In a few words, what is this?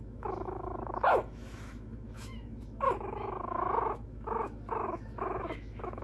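puppy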